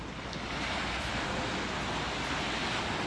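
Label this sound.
ocean waves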